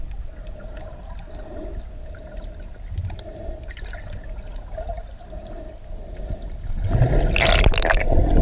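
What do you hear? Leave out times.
Underwater water noise picked up by a submerged camera.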